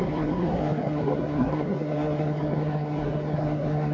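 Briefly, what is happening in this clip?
Cabin noise inside a Boeing 737-800 taxiing: the engines run at low taxi thrust under a steady rumble.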